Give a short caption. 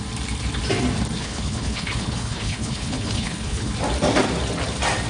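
Breadcrumbed fish fillets sizzling steadily in hot oil in a frying pan.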